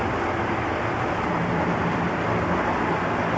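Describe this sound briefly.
HO-scale model freight cars rolling along the track with a steady rolling noise of small metal wheels on the rails.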